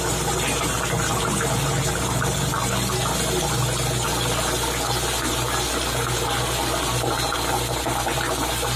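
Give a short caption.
A puri deep-frying in hot refined oil in a steel kadai: a steady sizzle with scattered small crackles and pops.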